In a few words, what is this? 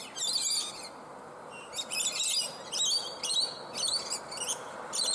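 lorikeet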